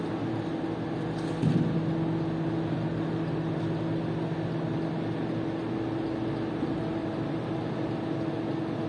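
Steady mechanical hum of workshop machinery in a carpet-washing shop, with a single sharp slap about one and a half seconds in as the wet rug is dropped flat onto the wet floor.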